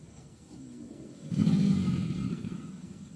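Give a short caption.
American alligator bellowing.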